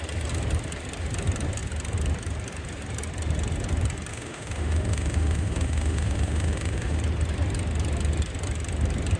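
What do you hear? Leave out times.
Farm machinery engine running steadily with a low rumble.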